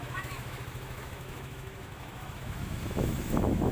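Motor scooter engine idling close by with a steady low hum, with a few words of talk at the start. About two and a half seconds in, a louder, rough rumble builds up.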